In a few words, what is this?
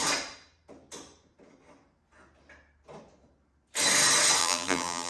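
drill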